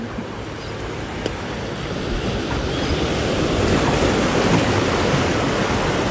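Sea waves washing and splashing against concrete tetrapod breakwater blocks, a steady hiss of surf that grows louder about halfway through.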